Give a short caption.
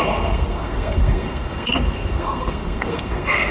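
Table knife scooping butter from a small ceramic pot and spreading it on a split cheese scone.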